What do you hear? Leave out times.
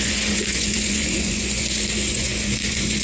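Beaten eggs with spinach and onion sizzling faintly in a nonstick frying pan, a steady hiss with small crackles.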